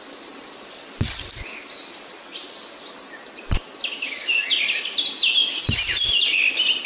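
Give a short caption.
Small birds chirping and twittering in quick high phrases, with a few sharp clicks.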